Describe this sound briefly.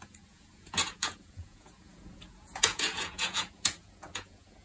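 Kittens playing on a fleece blanket: short, scattered bouts of soft scratching and rustling as they scrabble and pounce at a wand toy, with a few soft thumps.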